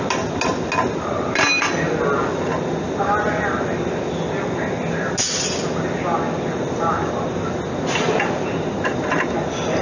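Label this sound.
hammer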